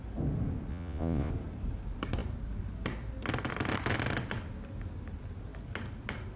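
Plastic floor sheeting crackling and clicking under a hand: two soft low thuds, then scattered sharp clicks, a dense burst of crinkling about halfway through, and two more sharp clicks near the end.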